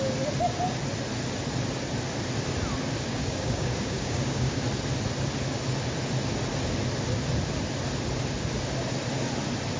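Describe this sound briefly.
Steady rushing noise that holds an even level throughout.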